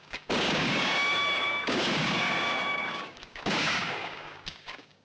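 Three loud gunshots of a film soundtrack, about a second and a half apart, each with a long echoing tail. A steady high ringing tone sounds over the first two shots.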